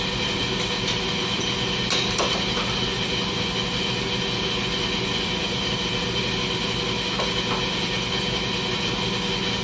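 Steady background hum, with two light clicks close together about two seconds in from hands handling a pipe-and-valve assembly and a rag at a bench vise.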